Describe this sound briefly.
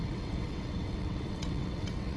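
Washing machine running.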